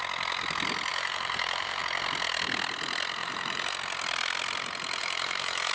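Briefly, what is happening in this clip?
Ford 6600 tractor's diesel engine running steadily while the tractor ploughs dry soil.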